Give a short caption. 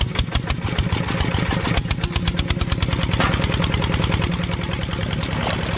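Miniature model single-cylinder diesel engine catching at once after a cord pull and running with a fast, even firing beat while driving a belt-driven piston water pump.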